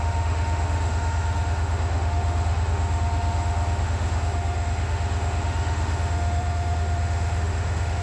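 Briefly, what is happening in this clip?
HŽ series 2044 diesel-electric locomotive, freshly overhauled, working hard as it pulls a full freight train away: a heavy low engine rumble with a whine on top.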